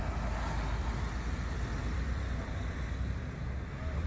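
Steady low rumble of outdoor street noise, even in loudness throughout.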